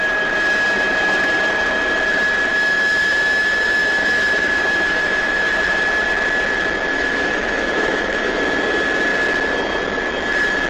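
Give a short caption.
Helicopter turbine engine running with a steady high whine over dense rotor and cabin noise, heard from inside the cabin.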